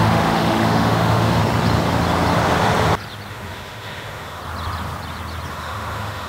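A steady low engine-like hum cuts off suddenly about three seconds in, leaving a faint quiet outdoor background.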